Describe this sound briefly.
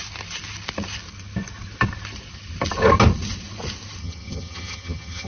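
Spatula scraping and pressing a rolled egg omelette in a square tamagoyaki pan, over a faint sizzle of the egg cooking. Three louder knocks stand out.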